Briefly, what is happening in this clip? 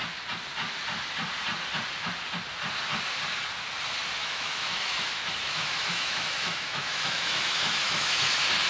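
Caledonian Railway 439 Class 0-4-4T tank locomotive No. 419 approaching under steam with a passenger train, its exhaust beating in a regular rhythm. It grows steadily louder as it nears.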